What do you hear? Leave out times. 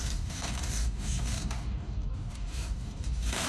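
Straightedge scraping across the rim of a metal Proctor mold, shaving excess compacted soil off the top in repeated short strokes.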